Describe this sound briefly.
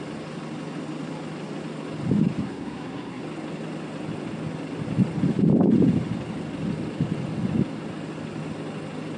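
Steady low hum of cars and a pickup truck idling in a queue at a railroad crossing.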